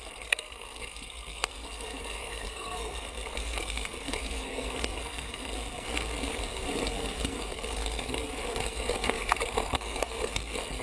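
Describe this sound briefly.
Mountain bike riding down a rough dirt and stony forest trail: steady wind rumble over the microphone, with tyre noise on the dirt and frequent small rattles and knocks from the bike over stones and roots.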